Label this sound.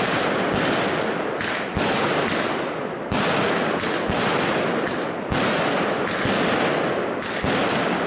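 firework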